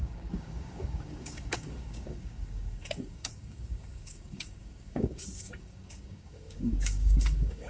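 Low rumble inside a car's cabin with scattered light clicks and knocks, and a louder low rumble for about a second near the end.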